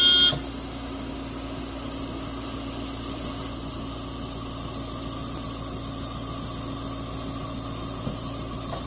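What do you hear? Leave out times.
AirSep Intensity oxygen concentrator.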